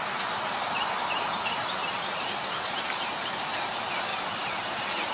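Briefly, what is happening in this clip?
Water from a small pump splashing steadily into a clear flood-and-drain grow bed.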